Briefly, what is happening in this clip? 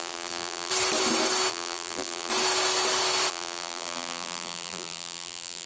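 Goblin Aquavac 620 tub vacuum cleaner, fitted with a Vax motor, running at full suction with a steady whine, toy cars clacking up the hose a few times.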